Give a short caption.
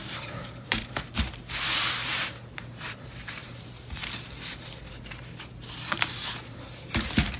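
Utility knife blade scraping and cutting into a pressed block of marbled baking soda, chalk and calcium carbonate, with irregular crisp scratching crunches as flakes break away and crumble.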